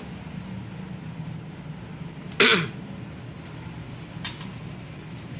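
A person gives one short, loud cough or throat-clear about two and a half seconds in, falling in pitch, over a steady low hum. A faint click follows a little later.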